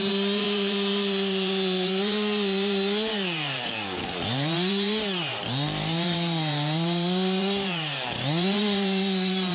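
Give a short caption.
Stihl MS 362 two-stroke chainsaw with a 45 cm bar limbing a felled spruce, running at high revs through the cuts.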